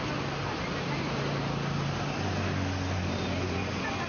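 Street traffic beside the stall: a vehicle engine's steady low hum that drops to a lower note a little past halfway, over general roadside noise and voices.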